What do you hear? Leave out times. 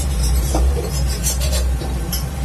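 Light clinks and knocks of kitchen utensils against a pan and worktop, a few separate strikes over a steady low hum.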